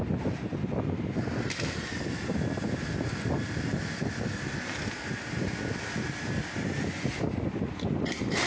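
Pneumatic impact wrench undoing a nut inside a motorcycle engine's crankcase: a steady air whine for several seconds, then several short bursts near the end, over a steady low rumble.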